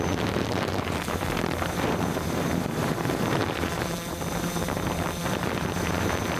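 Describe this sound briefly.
DJI F450 quadcopter's four electric motors and propellers running steadily in flight, with a rush of propeller wash and wind over the microphone.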